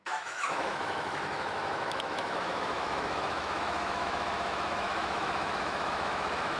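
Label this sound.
motorcycle engine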